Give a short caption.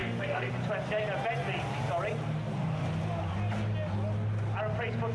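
Several banger racing cars' engines running and revving together around the track, under a public-address commentator's voice.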